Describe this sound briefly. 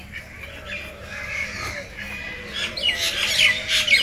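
Caged green parakeets calling.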